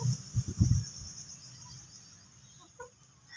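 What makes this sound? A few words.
chicken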